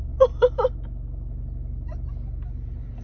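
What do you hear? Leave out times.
Car engine idling, a steady low rumble heard from inside the cabin.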